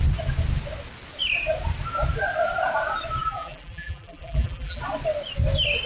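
Birds calling: repeated low cooing notes and a few short high chirps, over irregular low rumbles that are the loudest sound.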